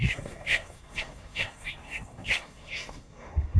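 A chalkboard eraser rubbed back and forth across a blackboard in quick strokes, about two or three rasping wipes a second, stopping about two and a half seconds in. A low thump comes near the end.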